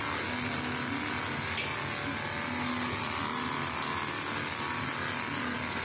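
Electric pet hair clipper running steadily as it shaves a long-haired cat's fur, with a low note in its hum that comes and goes.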